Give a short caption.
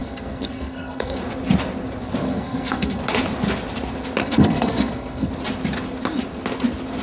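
Platform tennis rally: sharp knocks of paddles striking the ball at irregular intervals.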